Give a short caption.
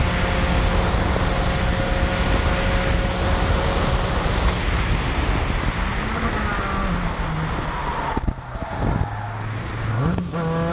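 Onboard sound of an SRF3 race car's four-cylinder engine at racing speed, its pitch rising through the gears and dropping at each shift.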